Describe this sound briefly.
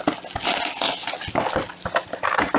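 Plastic wrap on a sealed trading-card box crinkling and tearing as gloved hands strip it off. It comes in irregular bursts with short pauses, and there are a few light clicks from the box and its foil packs being handled.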